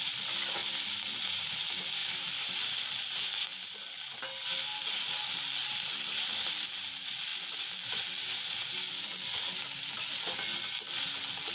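Chopped vegetables sizzling in hot oil in a steel wok, being stirred and tossed with a metal spatula: they are being lightly fried.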